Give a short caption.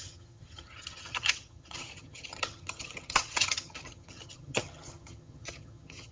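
Paper and card stock being handled and worked at a craft table: irregular rustling, taps and sharp clicks.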